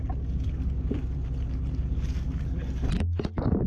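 Fishing boat's engine running steadily under a noisy haze. About three seconds in the sound changes abruptly to a duller, muffled sound with a few sharp knocks.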